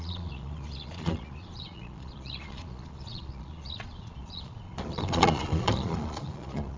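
Enamelled steel stove cooktop being handled and set down with a metallic clatter and ringing about five seconds in, after a single sharp click just over a second in. Birds chirp repeatedly over a steady low hum.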